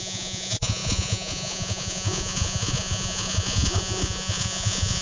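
Coupled diesel locomotives idling at close range: a loud, steady hiss over a low engine rumble, broken once for an instant about a second in.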